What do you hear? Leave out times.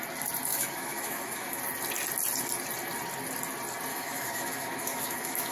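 Bathroom sink tap running steadily, the stream falling onto hands and a kitten's wet fur in the basin.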